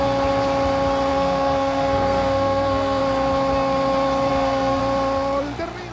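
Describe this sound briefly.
A football commentator's long held shout of "gol", one sustained note at a steady pitch over a noisy background.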